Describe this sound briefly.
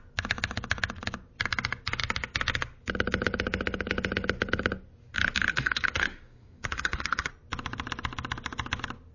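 Typing on an NK65 Milkshake Edition mechanical keyboard with filmed, lubed NovelKeys Silk Yellow linear switches and modded stabilizers, set straight on a wooden desk with no deskmat.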